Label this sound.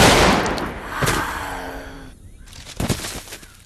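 gunshot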